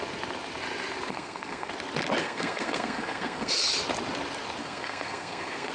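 Bicycle rolling over cobblestones: a steady rattling patter, with a sharp knock and a few smaller clicks about two seconds in and a brief hiss about three and a half seconds in.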